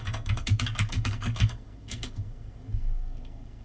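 Typing on a computer keyboard: a quick run of keystrokes for about two seconds, a few more after a short pause, then a low thump about three seconds in before it goes quiet.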